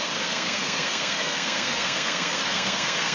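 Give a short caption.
Rushing water of a mountain creek.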